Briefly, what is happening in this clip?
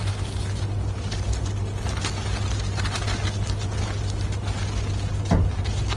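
Chipmunk tearing and crumpling toilet paper with its teeth and paws: soft papery rustling and crinkling that comes and goes, over a steady low hum.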